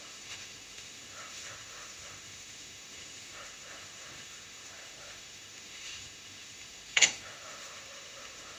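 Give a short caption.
Butter-coated frankie rolls sizzling faintly on a tawa.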